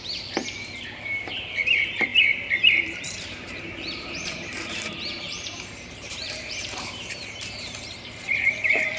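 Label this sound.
birds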